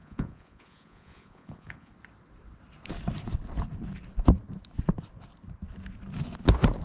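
Handling noise: scattered knocks and clunks at uneven intervals, with a low rumble setting in about two and a half seconds in, as the camera and plastic oil containers are moved about under a go-kart.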